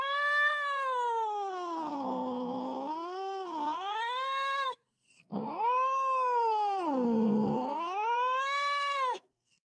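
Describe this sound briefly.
Cats fighting, caterwauling: two long, wavering yowls that dip low in pitch and rise again.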